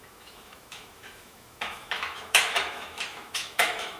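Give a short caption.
Sharp metal clicks, taps and knocks from screws and an Allen key against the metal panels of a flat-pack IKEA TESAMMANS cabinet being assembled.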